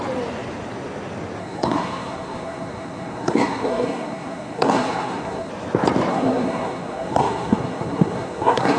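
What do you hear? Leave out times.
Tennis balls struck back and forth by rackets in a long baseline rally on a grass court.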